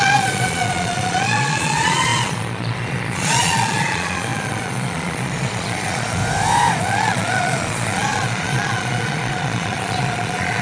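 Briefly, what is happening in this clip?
A 3-inch FPV micro racer quadcopter's motors and propellers whining.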